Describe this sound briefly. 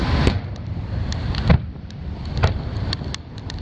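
Distant fireworks shells launching and bursting.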